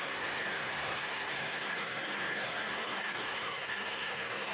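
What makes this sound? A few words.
car on dyno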